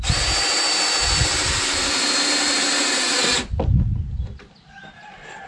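Cordless drill running steadily with a high whine for about three seconds while fastening a wooden stair stringer to the deck framing, then stopping, followed by a single knock.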